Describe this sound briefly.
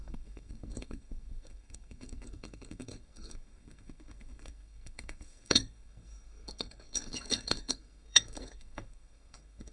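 Scattered light clicks, taps and small metallic clinks of watchmaker's tools and watch parts being handled on a workbench, irregular and close.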